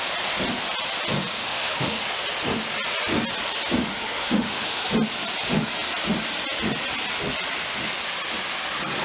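LMS Stanier Class 5 'Black Five' 4-6-0 steam locomotive No. 45231 passing and working steam, its exhaust beating evenly at a bit under two chuffs a second over a steady hiss. The chuffs grow louder midway as the engine draws level and fade near the end.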